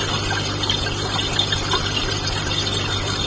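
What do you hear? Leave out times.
Aquarium water circulation: a steady trickle and splash of water with a constant low hum from the filter or pump.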